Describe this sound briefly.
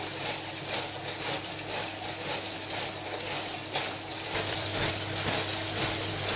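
Bosch countertop dishwasher running its wash: water sprayed from the rotating spray arm spatters steadily against the racks and stainless steel tub over the constant hum of the circulation pump, heard from inside the tub.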